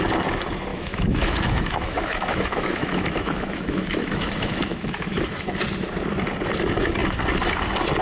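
Mountain bike being ridden over rough trail: wind rushing on the microphone, with constant rattling and knocking from tyres and frame over the ground and a heavier thump about one and a half seconds in.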